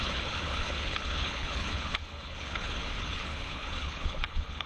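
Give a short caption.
Off-road go-kart with a torque converter drive running at speed over a dirt road: the small engine runs steadily under a heavy low rumble of wind buffeting the microphone.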